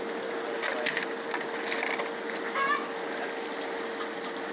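Crab shells cracking and crunching as gloved hands break and sort cleaned crabs: a few sharp cracks about a second in, over a steady background rush.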